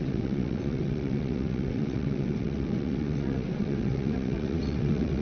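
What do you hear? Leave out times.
Transit bus engine running steadily, heard from inside the passenger cabin as an even low rumble.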